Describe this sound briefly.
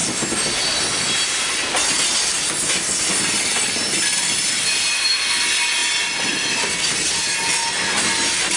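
Freight boxcars rolling slowly past on a curve, their steel wheels squealing against the rail in shrill, wavering tones over a steady rumble of the cars.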